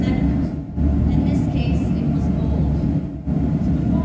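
A woman speaking over a loud, steady low rumble that runs on without a break, even through the pauses in her speech.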